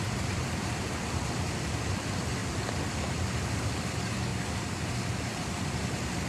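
Steady background rumble and hiss with no distinct event in it.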